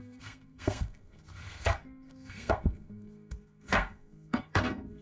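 Kitchen knife cutting through watermelon flesh onto a wooden cutting board: a series of crisp cuts, each ending in a knock on the board, roughly one a second with a few in quick pairs.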